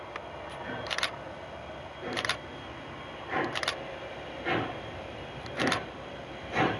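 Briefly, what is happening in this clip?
Steam locomotive CN 89, a 2-6-0 Mogul, chuffing as it works up the line.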